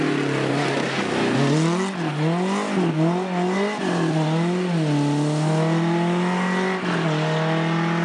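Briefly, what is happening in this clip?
Rally car engines revving hard and shifting up and down through the gears as the cars approach and pass along a tarmac stage; the engine pitch climbs and drops again and again.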